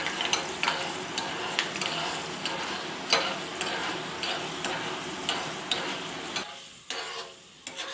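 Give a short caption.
Fenugreek seeds frying in hot mustard oil in a small pan, sizzling while a metal spoon stirs them, with many small clicks.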